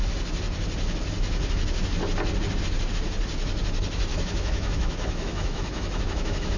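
Cello bowed softly, giving mostly an airy, noisy bow sound rather than a clear note, over a steady low drone. A brief sharper sound stands out about two seconds in.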